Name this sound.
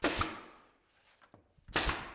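air stapler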